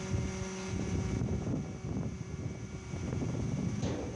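Dennis Eagle refuse truck's engine and hydraulics running, a steady hum that cuts off about one and a half seconds in, with wind rumbling on the microphone.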